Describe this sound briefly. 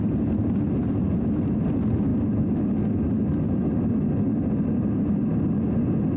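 Loud, steady cabin rumble of an Airbus A320-200 rolling out on the runway after landing: engine and airframe noise with the wheels on the runway.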